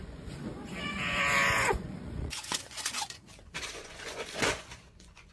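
A drawn-out cat meow lasting about a second that drops in pitch at its end. After a break, rustling and handling noise, then one sharp, loud pop about two-thirds through.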